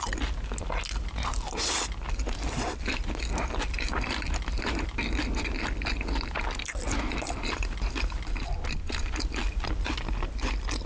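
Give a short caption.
Close-miked chewing of bread, with irregular crunching and wet mouth clicks.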